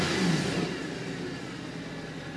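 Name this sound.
car engine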